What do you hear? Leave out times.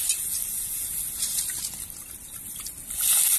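A pot of water boiling hard over a wood fire, with the fire giving off sharp crackling pops.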